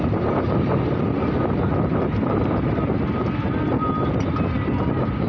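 Steady rush of road and wind noise from a moving vehicle, with a faint steady whine above it.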